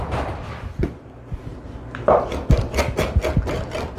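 Mezzaluna rocking knife chopping fresh roots on a wooden cutting board. It is softer for the first couple of seconds, then the blade strikes the board in rapid sharp knocks, about five a second.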